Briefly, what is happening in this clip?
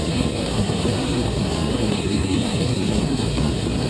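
Hexacopter's six 750Kv Turnigy NTM brushless motors and 10-inch propellers in flight, heard from the camera mounted on the craft.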